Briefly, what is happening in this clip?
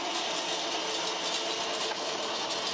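YMKJ350 flat die wood pellet mill running steadily under load, a continuous mechanical rattle and rumble with a steady whine, as raw material is fed in and pellets come out of the discharge chute.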